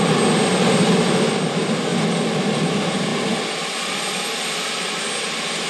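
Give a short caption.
GE J79 turbojet being spun up by its starter before ignition.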